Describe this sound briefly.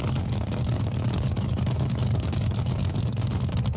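Supercharged nitromethane-burning V8 of a Top Fuel hydroplane drag boat idling: a loud, steady low rumble that never revs up.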